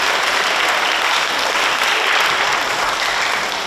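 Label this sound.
audience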